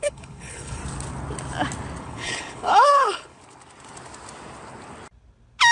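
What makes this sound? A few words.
voice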